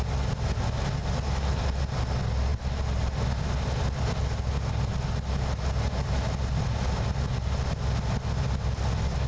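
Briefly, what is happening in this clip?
The propeller engine of a Rider MD-3 microlight droning steadily, heard from inside the cockpit.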